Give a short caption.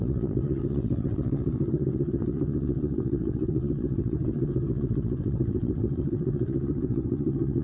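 Motorcycle engine running at low, steady revs while the bike rides over a dirt trail.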